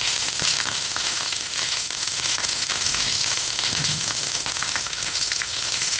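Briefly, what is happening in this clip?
Green chillies and curry leaves sizzling in hot oil in a nonstick frying pan as a tempering, stirred with a silicone spatula, with scattered small crackles and scrapes over a steady hiss.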